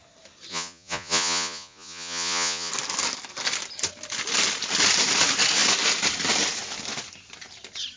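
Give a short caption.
Plastic snack packets and bags crinkling and rustling as a toddler grabs and pulls at them, in uneven spells with short pauses.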